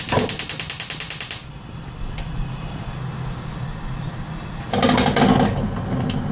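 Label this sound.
clicking mechanism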